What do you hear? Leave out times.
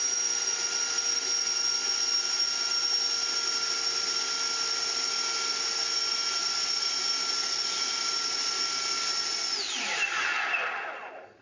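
Change Sun CS12 12-blade 90 mm electric ducted fan.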